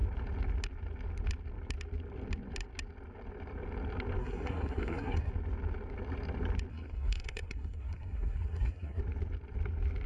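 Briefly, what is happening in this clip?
Wind buffeting the microphone and the rattle of a single-speed cyclocross bike ridden over rough ground, with a steady low rumble and frequent sharp clicks and knocks.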